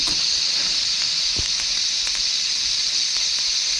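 Scratch-start TIG welding torch hissing steadily while tacking stainless steel exhaust pipe, with a few faint ticks. The cheap scratch-start welder arcs the moment it touches, so the tungsten keeps sticking to the stainless work.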